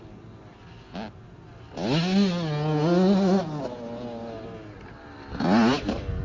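Motocross bike engine revving up and easing off several times as the rider works the throttle, with a sharp rev about five and a half seconds in as the bike goes over a jump.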